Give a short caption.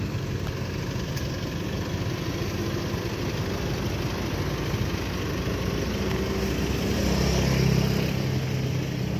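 Engines of armored police vehicles running in a convoy.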